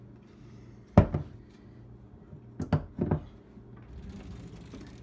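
Plastic blender jar knocked against the countertop: one sharp knock about a second in, then two more close together near the middle, over a steady low hum.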